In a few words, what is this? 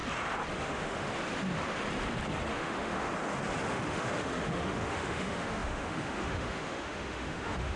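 ocean waves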